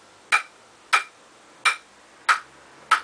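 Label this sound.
table tennis ball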